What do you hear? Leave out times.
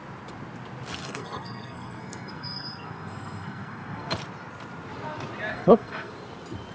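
Outdoor street ambience.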